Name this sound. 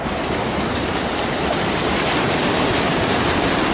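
sea waves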